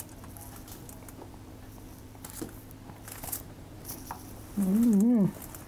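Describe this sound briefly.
A fork stirring and mashing damp cornstarch on foil, giving irregular crunchy scrapes, crackles and small clicks.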